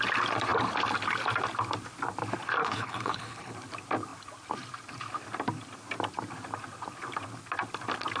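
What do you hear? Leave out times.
Water splashing and sloshing around a carbon kayak being paddled in waves: irregular surges of rushing water, with sharp slaps and splashes of paddle and chop against the hull.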